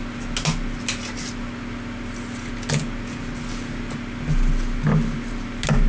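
Trading cards handled and set down on a tabletop: about five light taps and clicks, with dull knocks on the table, the loudest tap about five and a half seconds in, over a steady low hum.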